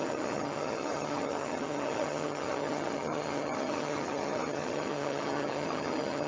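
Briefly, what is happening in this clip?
Toolpost grinder's electric motor and wheel grinding the jaws of a Bison 12½-inch 3-jaw chuck turning in an Axelson engine lathe. The result is a steady hum with a couple of held tones under an even grinding hiss. The jaws are being ground true to take out their splay and runout.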